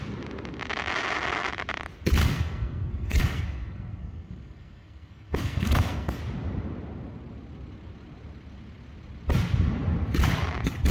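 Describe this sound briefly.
Hand-fired 3- and 4-inch aerial firework shells launching and bursting.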